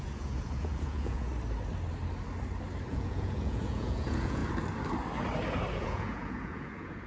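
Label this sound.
road traffic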